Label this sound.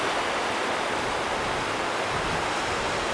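river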